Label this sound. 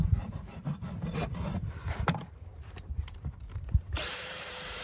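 hoof rasp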